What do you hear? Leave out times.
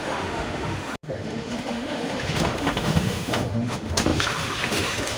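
Water being poured from a bowl into mutton curry cooking in an iron karahi, trickling and splashing.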